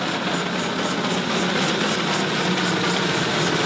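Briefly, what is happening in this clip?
Steam locomotive 423.009 working a train: steady, rapid rhythmic exhaust chuffing.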